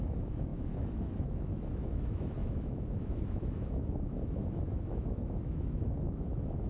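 Wind buffeting the microphone: a steady, dense low rumble with no engine note standing out.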